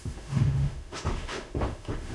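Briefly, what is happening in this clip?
A person sitting down at a table.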